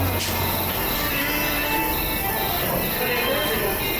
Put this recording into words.
Evening in the summerhouse. Friends are preparing dinner. The radio is playing. Some crickets.